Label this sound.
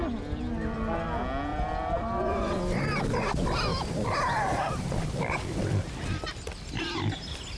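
cattle, pigs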